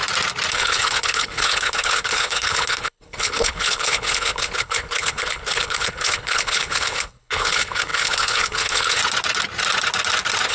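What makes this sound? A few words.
typewriter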